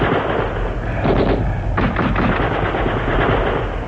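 Rapid, continuous machine-gun fire, a dense rattle of shots with louder bursts about a second in and again about two seconds in, over a low steady rumble.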